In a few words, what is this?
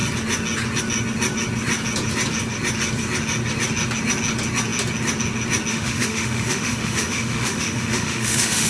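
hum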